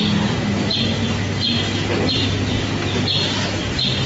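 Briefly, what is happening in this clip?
Cosmos 18-inch industrial wall fan (WIF-1803) running with a steady low motor hum.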